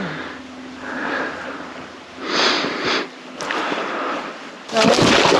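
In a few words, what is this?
human voice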